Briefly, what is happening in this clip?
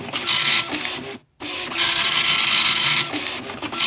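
Panasonic KX-P2135 24-pin colour dot matrix printer printing a test page.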